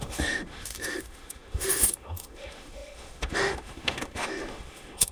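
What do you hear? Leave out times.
Loose coins clinking together in short, scattered clicks as they are gathered up by hand from a car's boot floor.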